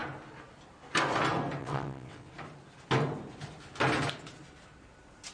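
Enamelled sheet-steel cooktop of an old gas stove being set down on the stove body and shifted into place: four metallic clanks, the second drawn out into a scrape lasting about a second.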